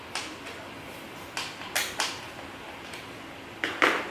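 Hands handling a PC case wrapped in crinkly protective plastic film: a string of short clicks and crackles, the loudest a brief rustle about four seconds in.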